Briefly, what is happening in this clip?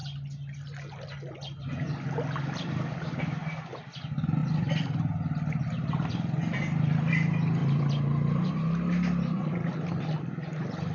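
Brown floodwater sloshing and splashing as someone moves through it.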